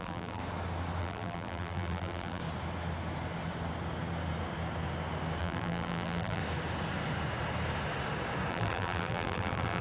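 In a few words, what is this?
jet airliner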